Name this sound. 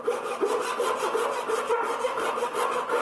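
hand saw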